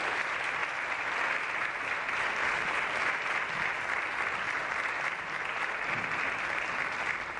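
Audience applauding, then dying away near the end.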